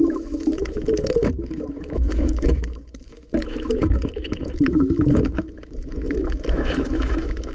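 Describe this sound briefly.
Underwater water noise at a diver's camera: gurgling and sloshing over a steady low rumble.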